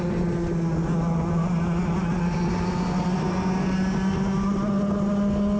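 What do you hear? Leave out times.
Racing kart engine heard onboard at full racing pace, its note climbing as it accelerates and falling off as it slows for corners.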